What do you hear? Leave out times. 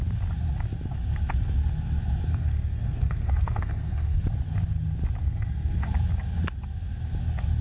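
Stock Polaris ACE 570's single-cylinder engine running steadily as it drives a muddy trail, heard from inside the cab, with scattered short knocks and rattles from the rough ride.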